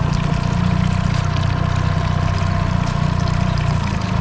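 Boat motor running steadily at low speed, an even hum with a few higher steady tones, over rushing river water.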